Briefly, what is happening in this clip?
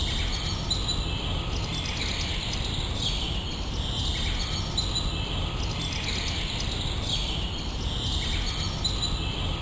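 Outdoor ambience.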